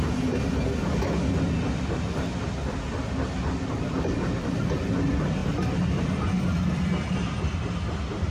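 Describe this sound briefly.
Coaches of a steam-hauled passenger train rolling past on the rails, a steady rumble with occasional sharp wheel clicks.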